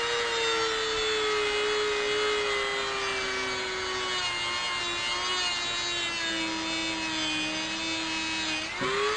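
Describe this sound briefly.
A hardwired Dremel rotary tool with a cutting wheel, running flat out with no speed control, grinding through a hair dryer motor's shaft.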